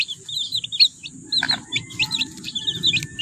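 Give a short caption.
Domestic chicks peeping in a rapid, continuous stream of short high chirps while pecking rice from a hand.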